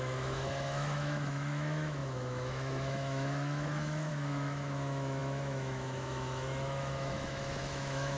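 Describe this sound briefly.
Yamaha Enticer snowmobile's two-stroke engine held at high, steady revs.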